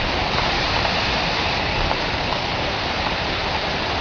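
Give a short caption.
Heavy rain falling steadily during a thunderstorm, a constant hiss with a few sharper drop ticks scattered through it.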